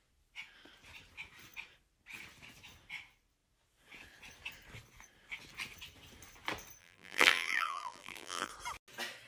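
Small white dog giving a run of short, high yaps and growls, with its loudest and longest call, a yelp that bends in pitch, about seven seconds in.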